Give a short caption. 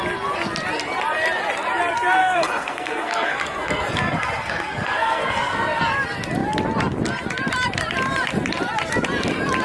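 Several voices of trackside spectators overlapping, calling out and talking at once.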